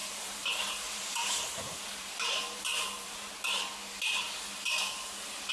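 Metal spatula scraping and clanking against a wok about every half second, stir-frying eggplant pieces that sizzle in the pan. The sugar is being mixed in as the last seasoning, with the eggplant nearly done.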